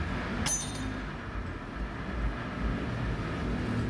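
Steady low rumble and hum of machine-shop equipment, with one sharp metallic clink about two-thirds of a second in.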